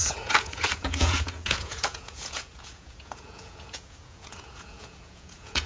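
Paper rustling, with a few light taps and clicks, as a pleated paper accordion piece is folded closed and pressed flat on a cutting mat; the handling grows quieter after about three seconds.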